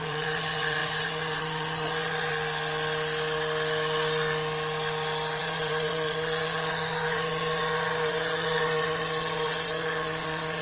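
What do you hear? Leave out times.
Handheld electric sander running steadily, a constant motor hum with a rasp as its pad rubs along the edges of a pine block, knocking off sharp edges, burrs and splinters.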